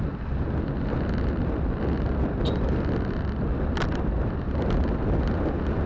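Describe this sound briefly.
Steady rumble of a car driving, picked up by a camera mounted on the windscreen, with a few sharp clicks or knocks scattered through it.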